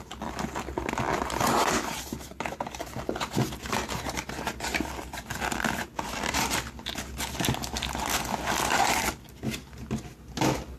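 Trading card pack wrapper crinkling and tearing as it is opened by hand and the cards are pulled out, with a few louder crackles near 2 s, 9 s and just before the end.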